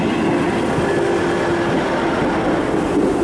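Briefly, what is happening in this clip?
A CrossCountry Voyager diesel multiple unit's underfloor diesel engines run with a steady low drone as it moves away.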